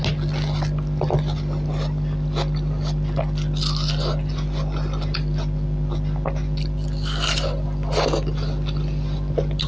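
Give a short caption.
Watermelon being bitten and chewed close to the microphone: irregular wet crunching bites and chewing clicks.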